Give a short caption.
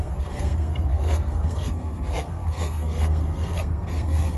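Hex key turning bolts in a metal mounting plate.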